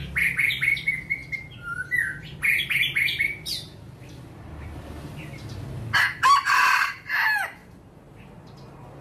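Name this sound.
rooster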